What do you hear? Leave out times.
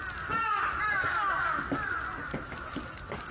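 Crows cawing over and over.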